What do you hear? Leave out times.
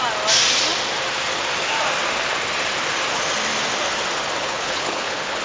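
Busy street ambience at a big city station: a steady wash of traffic and crowd noise.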